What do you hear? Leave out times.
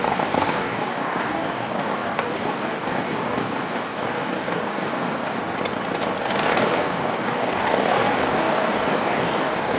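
Antique motorcycle engines running, with a close, fast, even firing pulse from a vintage V-twin.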